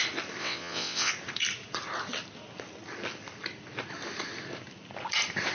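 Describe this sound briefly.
Close-miked eating: a person chewing, with a string of short, sharp crunching bites.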